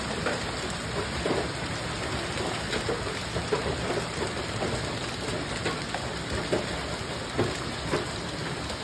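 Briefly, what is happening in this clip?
Hail and rain pouring down steadily, small hailstones pelting a lawn and concrete walk: a dense hiss dotted with many sharp ticks and patters.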